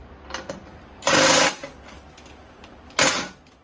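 Two short bursts from a power driver, the first about half a second long a little over a second in, the second briefly about three seconds in, as it tries to run the seat bolts into their holes.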